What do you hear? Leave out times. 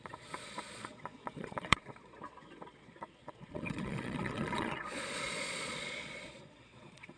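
Scuba diver breathing through a regulator underwater.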